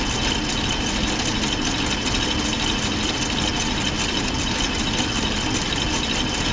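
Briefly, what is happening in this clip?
K'nex model four-cylinder engine, solar powered, running steadily: its plastic gears and linkages turn with a continuous fast clicking whirr.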